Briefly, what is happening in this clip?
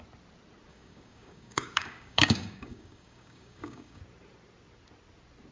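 Small clicks and knocks of wires and parts being handled in an open VFD enclosure during wiring.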